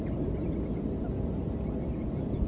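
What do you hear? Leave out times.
Outdoor ambience: a steady high-pitched insect drone that stops and starts again several times, over a steady low rumble, with a few brief faint chirping calls.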